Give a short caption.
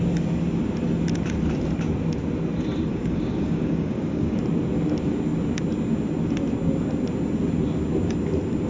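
A light rail tram running along its track, heard from inside the driver's cab. A steady low rumble and hum of wheels and motors continues throughout, with scattered faint clicks.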